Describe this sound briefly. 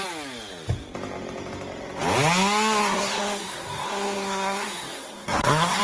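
Two-stroke chainsaw cutting through a tree trunk.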